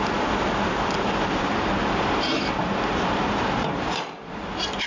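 Metal router fence parts being handled: two sharp metallic clicks about four seconds in, then a few light clinks near the end, over a steady background hiss.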